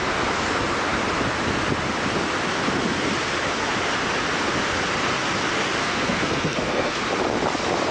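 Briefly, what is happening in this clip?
Water rushing through an open dam spillway gate, carrying broken ice floes downstream as ice is passed through the dam: a loud, steady rush.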